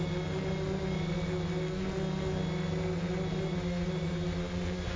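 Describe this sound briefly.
DJI Phantom quadcopter hovering and drifting, its motors and propellers making a steady buzzing hum with a thin high whine above it, heard close up from the camera on the drone.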